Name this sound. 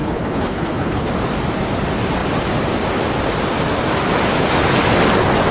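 ocean waves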